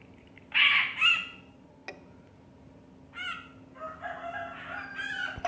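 A rooster crowing: a long pitched call from about four seconds in to near the end, after louder short bird calls about a second in. A faint steady low hum runs underneath.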